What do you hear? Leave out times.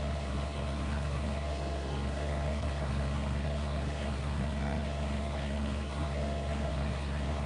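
Steady hum and hiss with a constant mid-pitched tone, unchanging throughout, with no distinct events.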